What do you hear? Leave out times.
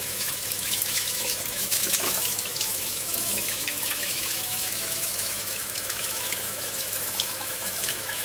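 Kitchen tap running into a stainless-steel sink, with water splashing over vegetables being rinsed by hand.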